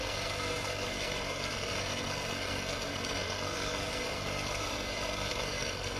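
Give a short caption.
Briggs & Stratton LO206 single-cylinder four-stroke kart engine running hard at racing pace, recorded on board the kart, its note wavering up and down continuously as the kart works through the corners.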